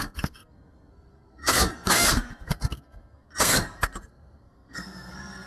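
FPV quadcopter crashing: its motors cut out with a few sharp knocks, then spin up in two short whining bursts about two seconds apart while it lies on the ground. It settles into a low steady hum near the end.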